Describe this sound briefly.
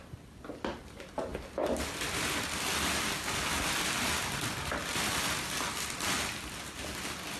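A few light taps.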